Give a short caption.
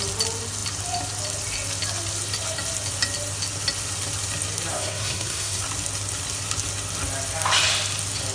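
Minced garlic sizzling in hot fat in a stainless steel pot, stirred with wooden chopsticks that click against the pot, with a few louder knocks.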